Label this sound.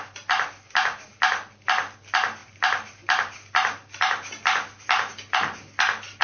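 ping pong ball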